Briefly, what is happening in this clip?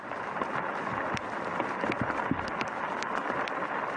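Rain falling on apple tree leaves: a steady hiss with many scattered sharp drips.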